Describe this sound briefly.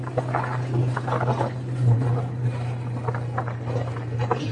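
Motorcycle engine running with a steady low hum while riding.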